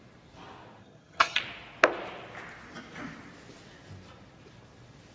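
Snooker balls: the cue tip strikes the cue ball with a click about a second in, then the cue ball hits the blue with a sharper, louder click. The blue is potted, and softer knocks follow a second or so later.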